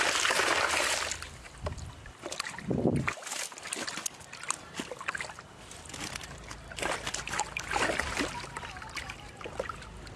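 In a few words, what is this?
water splash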